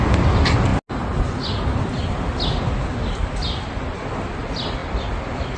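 Steady city rumble with small birds chirping repeatedly, short high chirps a few times a second after the sound cuts out for an instant about half a second in.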